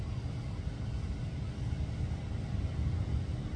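Boeing 777's twin turbofan engines at takeoff thrust, a steady low rumble as the airliner climbs away.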